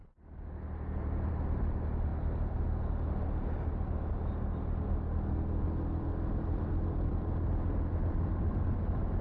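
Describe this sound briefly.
Single-cylinder engine of a TVS Jupiter scooter running at a steady cruising speed: a steady low engine hum under loud, even rushing wind and road noise.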